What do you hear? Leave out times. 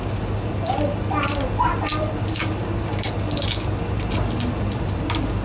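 Shell being peeled off a hard-boiled egg by hand: a scattered series of small crackles and clicks as pieces of shell break away.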